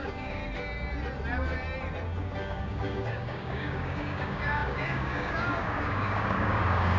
Uintah Street, Colorado Springs, CO, USA - Bluegrass and Traffic
Recorded from 315 Uintah. People were playing bluegrass across the street.
29 April 2018, ~20:00